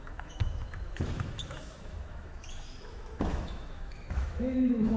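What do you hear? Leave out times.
Irregular sharp clicks of table tennis balls bouncing on tables and striking rackets, echoing in a sports hall.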